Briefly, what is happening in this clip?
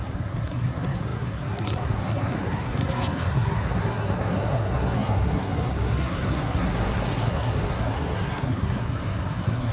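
Steady low outdoor rumble.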